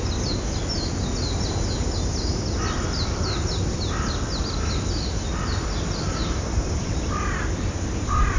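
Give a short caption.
A bird giving a series of harsh calls, about half a dozen evenly spaced, over outdoor background noise.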